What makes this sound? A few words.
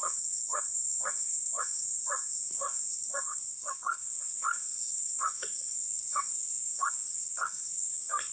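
waterhen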